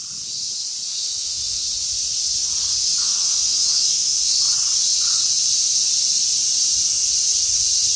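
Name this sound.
cicada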